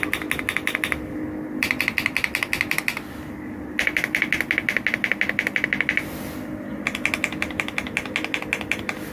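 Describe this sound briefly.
Tofu60 mechanical keyboard, o-ring mounted with lubed Gateron CJ linear switches, typed on fast in about eight short runs of keystrokes with brief pauses between.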